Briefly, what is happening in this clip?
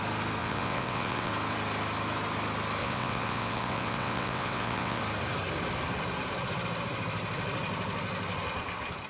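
Rustling and light knocks of snow being brushed off metal.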